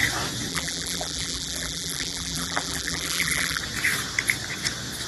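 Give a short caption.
Long-haired Chihuahua licking a frozen milk ice pop, with occasional bites.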